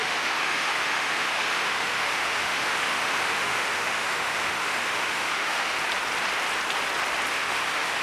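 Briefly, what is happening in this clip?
Crowd applause.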